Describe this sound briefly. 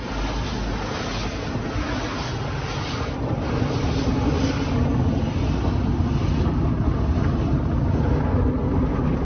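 Tunnel car wash heard from inside the car. Foam and water spray and the cloth wash strips slap and scrub against the glass and body.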